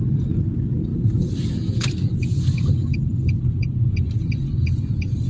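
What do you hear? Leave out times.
Car cabin road noise from the back seat of a moving car.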